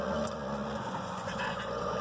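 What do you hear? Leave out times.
Caterpillar D6R crawler dozer's diesel engine running under load, with a steady clatter from its steel tracks as it pushes dirt.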